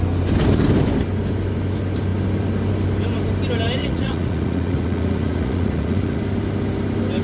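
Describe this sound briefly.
Diesel engine of an old Mercedes-Benz truck heard from inside the cab, running steadily under load while climbing a gentle grade in fifth gear.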